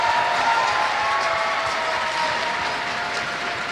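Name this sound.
crowd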